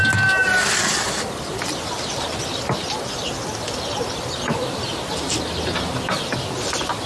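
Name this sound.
rooster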